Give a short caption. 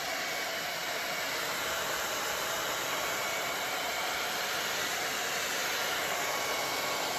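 Handheld hair dryer running steadily, blowing on a toddler's hair, its rushing air shifting slightly in tone as it is moved about the head.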